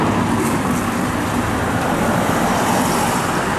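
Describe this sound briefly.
Concrete mixer truck running beside the road, a steady engine hum with a constant low tone.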